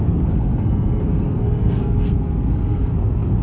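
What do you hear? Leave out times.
Cabin noise of an Airbus A320 on its landing roll, spoilers raised: a loud, steady rumble from the engines, wheels and airflow, with a whine that slowly falls in pitch as the aircraft slows.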